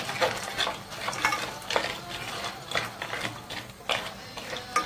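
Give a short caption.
A spatula stirring green peas around a non-stick frying pan as they fry in oil.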